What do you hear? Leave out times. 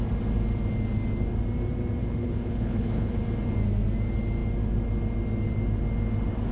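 Scania N230UD OmniDekka double-decker bus heard from the upper deck while in service: its five-cylinder diesel engine drones steadily, with a faint high whine coming and going above it.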